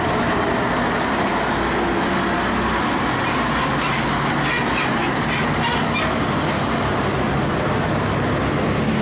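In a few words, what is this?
truck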